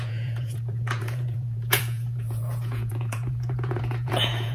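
Football helmet chin strap being fastened on a Schutt Vengeance A11: faint rustling and small clicks of the strap and its snaps against the shell, with one sharper click about two seconds in. A steady low hum runs underneath.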